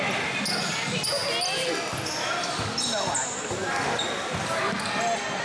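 Basketball bouncing on a hardwood gym floor and sneakers squeaking in short high chirps, over the steady chatter of spectators.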